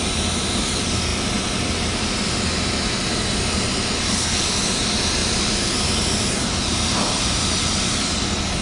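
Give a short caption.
Compressed-air spray gun hissing steadily as it sprays activator over hydrographic film floating on the water of a dip tank.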